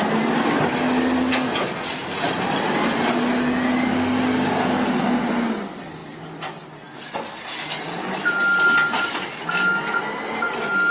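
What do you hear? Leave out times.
Curbtender automated side-loader garbage truck working its hydraulic arm: the engine revs up and falls back again and again as the arm grabs, lifts and dumps plastic recycling carts. Knocks and clatter of the carts and arm come over a steady mechanical noise.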